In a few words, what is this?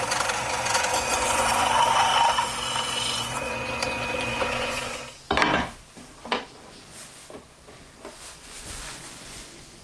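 power saw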